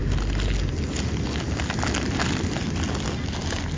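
Wind buffeting the microphone on an open beach, a steady low rumble, with faint scattered crackles over it.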